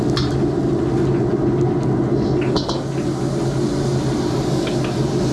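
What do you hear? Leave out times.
Gas wok burner running steadily with food sizzling in a steel wok, and a metal ladle scraping and clinking against the wok a few times.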